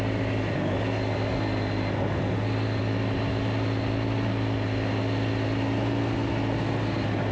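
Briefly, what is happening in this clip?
Small single-cylinder off-road engine running at a fairly steady speed.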